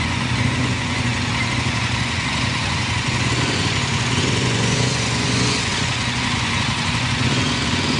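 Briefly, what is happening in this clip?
KTM adventure motorcycles' V-twin engines running at low revs as the bikes ride slow, tight turning circles on gravel. The engine note is steady, with only slight rises and falls.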